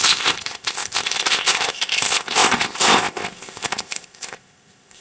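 The plastic wrapper of a 2018 Topps Series 1 baseball card pack being torn open by hand, a rapid run of crinkling and tearing that stops about three-quarters of the way through.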